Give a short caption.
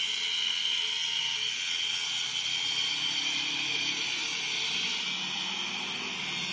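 Two cordless die grinders whining steadily at high pitch as they cut into slabs of broken concrete, the pitch wavering slightly as they bear into the cut.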